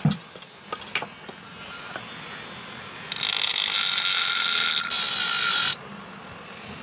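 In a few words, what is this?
angle grinder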